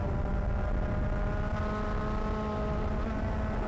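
Senior Rotax Max 125 kart's single-cylinder two-stroke engine running hard at high revs, heard from the driver's helmet; its pitch holds fairly steady with slight rises and dips.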